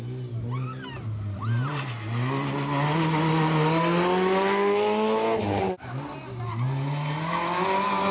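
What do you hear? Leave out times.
Rally cars racing past one after another, in five short passes cut sharply together. In each pass the engine revs hard, its pitch climbing under acceleration and dropping at gear changes and braking as the car goes by.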